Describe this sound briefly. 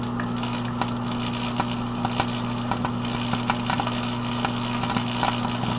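Microwave oven running with a steady hum while an LCD screen panel burns and sparks inside it, with scattered crackles.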